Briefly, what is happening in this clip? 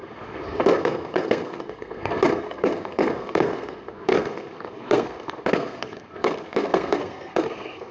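Fireworks display.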